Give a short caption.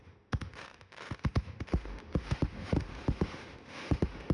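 Aerial firework cakes firing in rapid volleys of launch thumps and bursting shells, with crackling between the bangs.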